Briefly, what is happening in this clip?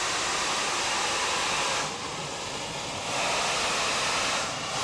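High-pressure gas and crude-oil vapour blasting from a leak in a buried oil pipeline through a hole in the ground: a loud, steady rushing hiss that dips briefly in level several times.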